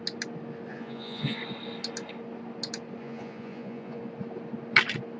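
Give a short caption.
Computer mouse and keyboard clicks: a few soft paired clicks.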